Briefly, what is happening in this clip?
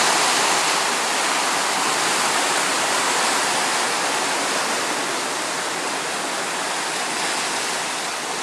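Sea surf breaking and washing against a rocky shore.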